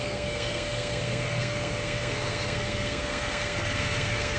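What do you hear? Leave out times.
A steady low hum and hiss with a faint constant high tone running through it, like a fan or appliance in a small room.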